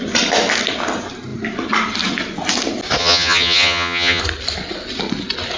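Miniature dachshund puppies playing: a puppy nibbling at a hand, then two puppies wrestling, giving quiet, irregular scuffling with small clicks and taps. The sharpest click comes about three seconds in.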